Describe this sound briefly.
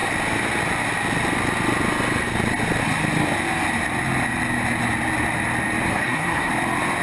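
SK modified race car's small-block V8 engine at racing speed, heard from on board, its note rising and falling as the car laps, with a steady high whine alongside.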